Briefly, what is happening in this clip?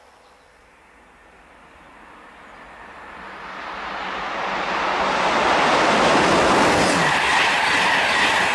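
Express passenger trains passing at speed.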